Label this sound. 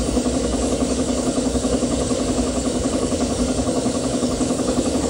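washing machine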